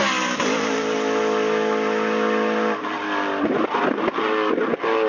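A car engine running: its pitch holds steady for about three seconds, then drops and climbs back several times in short revs.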